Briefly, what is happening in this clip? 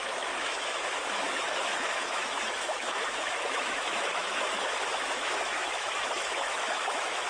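Fast-flowing river water rushing past a small dam, a steady, unbroken noise.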